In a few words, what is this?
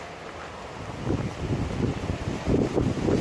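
duck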